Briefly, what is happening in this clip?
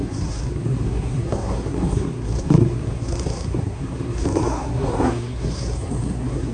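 Domestic cat purring faintly, close up.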